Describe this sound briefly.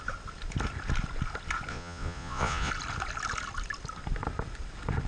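Gravel being washed in round sieve screens swirled and shaken in a water-filled trough: water sloshing and splashing, with stones rattling against the screen mesh.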